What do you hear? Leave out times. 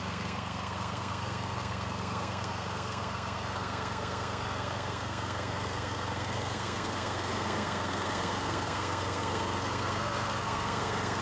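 Vezdekos TS 1000 walk-behind weed mower with its small petrol engine running steadily under load while its 1-metre deck cuts tall grass and weeds.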